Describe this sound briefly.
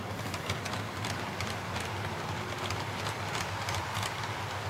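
Class 40 diesel locomotive D368 pulling away.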